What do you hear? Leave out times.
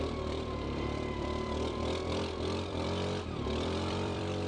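Linhai 400S Dragonfly ATV engine revving up and down as it is ridden, with frequent knocks and jolts.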